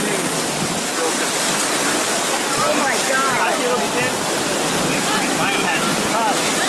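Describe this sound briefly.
Background chatter of several people over the steady wash of shallow surf, with some wind noise.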